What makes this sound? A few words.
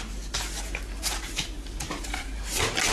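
playing cards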